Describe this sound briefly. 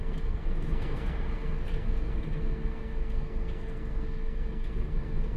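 Onboard running sound of a JR Hokkaido 721 series electric train's motor car coasting with traction power off: a steady deep rumble of wheels on rail with a steady gear whine, heard from inside the passenger cabin.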